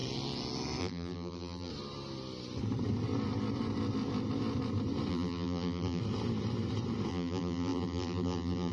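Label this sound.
motorcycle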